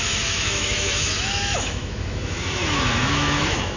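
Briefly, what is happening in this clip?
Pneumatic cutoff wheel and right-angle die grinder cutting and grinding steel sheet metal. The tool runs in about five separate stretches, each starting and stopping, with a high hiss of abrasive on steel.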